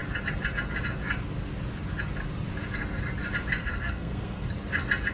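Thin hand file rasping on a stainless steel spear point, smoothing the slot and hook edge of its barb. The file goes in several runs of quick strokes with short pauses between.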